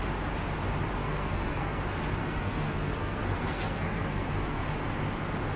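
Powder coating booth running: a steady rushing noise of the booth's extraction fan and the compressed air driving powder through a hand-held spray gun, over a constant low hum.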